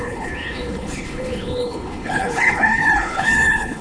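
A rooster crowing once, a pitched multi-part call lasting just under two seconds in the second half.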